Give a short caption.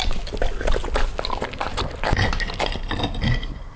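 Golden retriever chewing and smacking wetly on raw beef steak and mandarin segments, in a run of quick clicks and smacks, with light clinks of a steel knife and fork against a ceramic plate.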